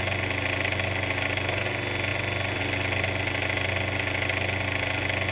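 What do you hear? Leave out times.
Big yellow mixer's motor running at a steady, unchanging pace, an even engine-like drone.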